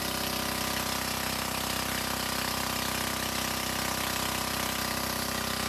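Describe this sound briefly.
Small boat's engine running loud and steady at a constant speed.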